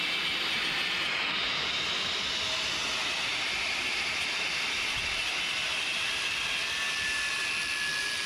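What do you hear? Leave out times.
Porter-Cable angle grinder running and grinding metal on the mower's blade adapter: a steady, harsh hiss.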